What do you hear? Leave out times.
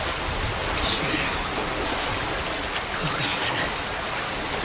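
A creek's flowing water rushing steadily.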